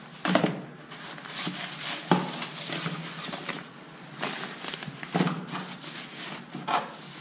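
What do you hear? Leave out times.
Hands handling a cardboard bike box and its packaging: irregular rustling, scraping and light knocks as boxes and wrapped parts are shifted.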